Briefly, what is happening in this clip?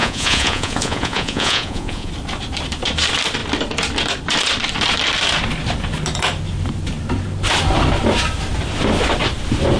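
Pencil scratching across a wooden board in short, irregular strokes as a line is drawn onto the wood.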